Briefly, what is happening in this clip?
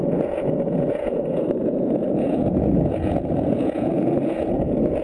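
Skateboard wheels rolling without a break down an asphalt road: a steady, loud rumble.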